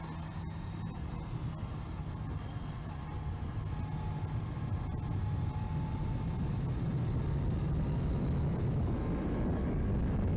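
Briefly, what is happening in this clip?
Kawasaki Ninja ZX-6R inline-four engine pulling hard.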